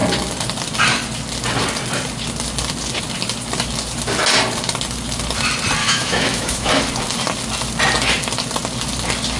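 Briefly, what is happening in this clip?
Freshwater eels grilling on a wire mesh over hot charcoal: a steady sizzle full of small crackles, broken by sharp pops.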